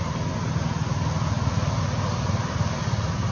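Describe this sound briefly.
Steady low rumble of nearby road traffic, with vehicles passing.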